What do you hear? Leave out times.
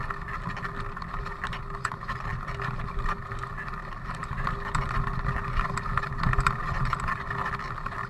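Mountain bike rolling up a loose gravel climb: a steady rumble of tyres on stones, with scattered clicks and rattles from the bike, heard through a bike-mounted camera.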